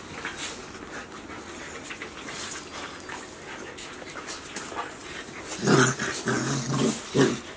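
Golden retrievers play-growling over a tug toy, with light scuffling and claw clicks on the floor; a run of short, loud growls comes in the last two seconds.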